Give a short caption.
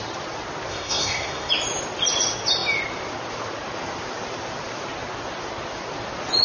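A songbird singing two short phrases of four quick, clear notes each, some sliding downward, over a steady background hiss of outdoor ambience.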